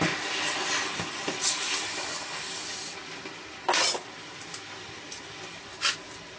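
Molten glass hissing and crackling as it is quenched in a bucket of water, the red-hot glass boiling the water; the hiss fades over the first second or so. About four seconds in comes a sharp metallic clank, the loudest sound, and a lighter clank about two seconds later.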